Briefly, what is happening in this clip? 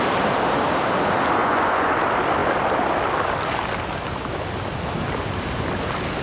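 Sea surf: waves washing onto a shore.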